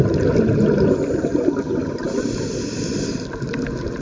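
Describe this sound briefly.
Scuba diver breathing through a regulator underwater: a short hiss on each inhale.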